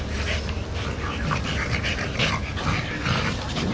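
Young Olde Boston Bulldogges play-fighting, making a run of short, irregular dog noises.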